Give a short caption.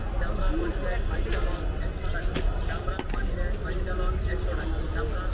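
People talking around a street food stall over a constant low street rumble.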